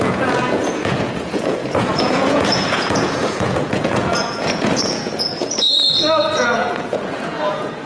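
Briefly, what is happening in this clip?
Sounds of a basketball game in a gym: a ball dribbling on the court with repeated short knocks, shoes squeaking, and players and onlookers calling out, all echoing in the hall.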